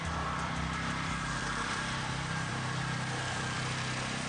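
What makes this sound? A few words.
vehicle engine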